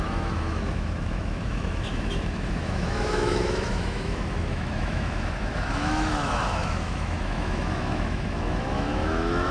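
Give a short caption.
Sport motorcycle engine accelerating.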